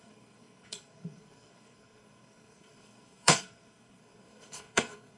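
Porcelain spoon clinking against a ceramic plate as it is set down: one sharp click about three and a half seconds in, with a faint tap earlier and two lighter knocks near the end.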